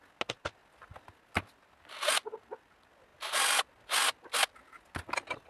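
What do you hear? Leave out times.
Hand-tool work on a wooden blank in a bench vise: a string of sharp knocks and clicks mixed with several short scraping strokes, as a centre punch marks the blank's end. Later the sounds thin out to single clicks.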